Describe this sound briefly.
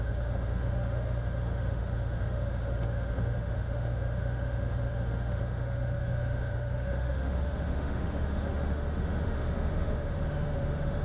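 Rans S-6S Coyote light aircraft's engine and propeller running while taxiing, heard from inside the cockpit.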